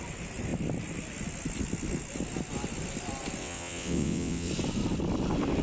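Wind buffeting the microphone of a camera on a moving road bike riding in a pack of cyclists: a steady rumbling rush with a constant high hiss over it.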